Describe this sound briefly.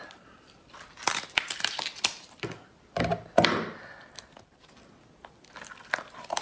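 Raw lobster shell crackling and tearing as it is cut with scissors and pulled apart by hand, in irregular bursts of snapping and crinkling.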